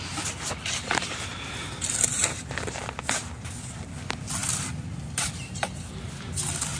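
Mason's steel trowel scraping and tapping mortar on concrete blocks as blocks are set on the wall: a string of short scrapes and knocks at irregular spacing, over a steady low rumble.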